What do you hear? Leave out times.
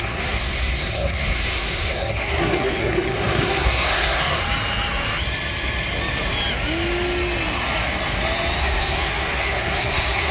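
Small electric motors of a remote-control toy excavator whining as its arm and bucket move.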